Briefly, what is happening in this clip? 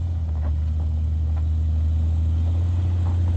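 Jeep Cherokee engine pulling hard up a steep sandy hill climb.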